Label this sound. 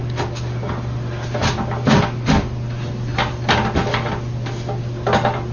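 mirror cell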